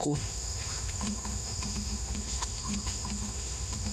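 Steady, high-pitched insect drone in two shrill tones, with faint scattered ticks.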